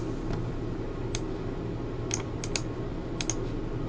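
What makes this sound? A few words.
computer keyboard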